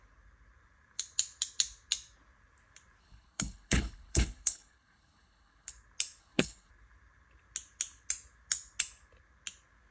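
Two paintbrushes tapped against each other in quick runs of three to six sharp clicks, spattering shimmer watercolour onto a paper card. The run about four seconds in is the loudest.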